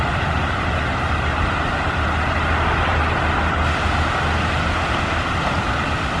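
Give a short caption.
Steady rushing of a fast-flowing flooded river's current.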